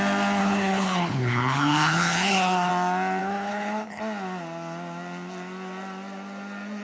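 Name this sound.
rally car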